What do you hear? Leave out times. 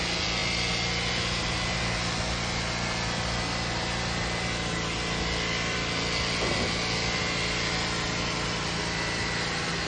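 Electric horse clippers running steadily, buzzing as they cut through a horse's winter coat.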